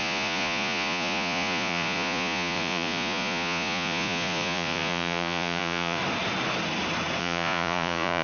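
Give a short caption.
Boeing 757-200 jet airliner landing.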